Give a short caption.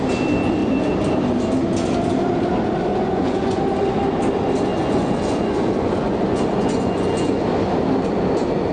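Subway train noise in a station: a train running with scattered clacks and brief high wheel squeals.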